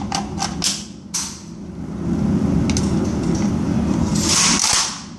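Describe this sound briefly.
Metal clicks and clacks of a PSL rifle being handled and readied.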